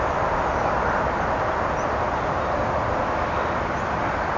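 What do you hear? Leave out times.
Steady outdoor ambience: an even, unbroken hiss with no distinct events.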